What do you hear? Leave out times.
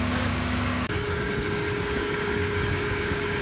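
A fishing boat's engine running steadily under way.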